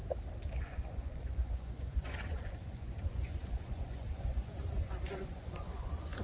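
Steady high drone of insects, with two short, sharp high chirps about four seconds apart over a low rumble.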